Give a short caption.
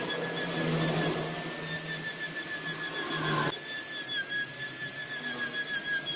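Power tool carving wood, running with a steady high whine that wavers a little under load; the whine shifts abruptly a couple of times.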